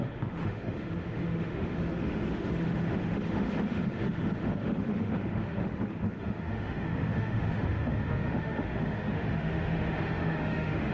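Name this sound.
freight train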